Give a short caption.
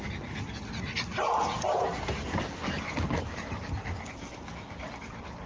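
Puppies panting as they jump up and play.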